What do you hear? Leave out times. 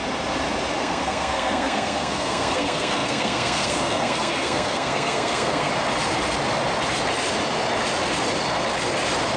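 Long container freight train running past close by: a loud, steady rumble of wagon wheels on the rails with a rhythmic clickety-clack.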